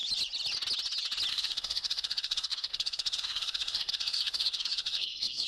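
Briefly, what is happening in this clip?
Sparrows chirping in a dense, unbroken chatter of short high calls, a lure call for drawing a flock of sparrows in.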